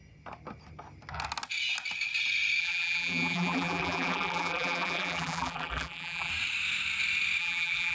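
Toy ambulance's gear mechanism: a few sharp clicks, then a steady high whir from about one and a half seconds in, with a louder rough rolling noise in the middle as its plastic wheels run over the floor.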